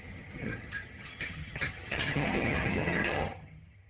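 Elevator door sliding along its track, with a few light clicks in the first second and a half. The rumble grows louder and stops suddenly about three and a half seconds in.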